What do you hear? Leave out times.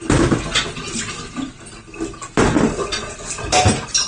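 Washing up at a sink: dishes and cutlery clinking and clattering in irregular knocks, with water splashing now and then.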